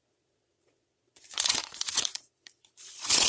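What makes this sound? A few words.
paper receipt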